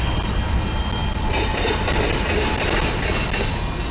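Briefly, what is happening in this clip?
Diesel freight train rolling past: a steady low locomotive rumble.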